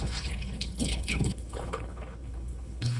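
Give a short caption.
Hands swishing and rinsing chwinamul greens in a metal bowl of water.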